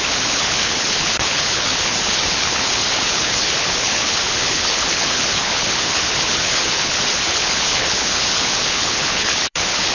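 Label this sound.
static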